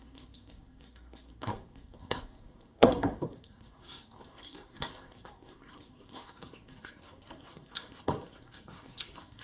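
Close-up eating sounds: king crab meat being chewed, with scattered short clicks and cracks of shell being picked apart by hand, and one louder smack about three seconds in.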